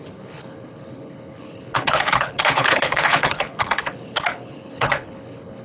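Typing on a computer keyboard: after a quiet start, a quick run of key clicks begins about two seconds in, followed by a few scattered keystrokes near the end.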